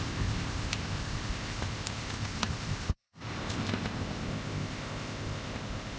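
Wood campfire crackling, with scattered sharp pops over a steady hiss; the sound cuts out for a moment about two and a half seconds in.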